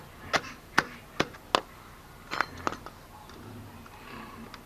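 Sharp clicks and snaps of bamboo strips being worked with pliers at the rim of a woven bamboo basket. About five in the first two seconds, two more just before three seconds, then quieter.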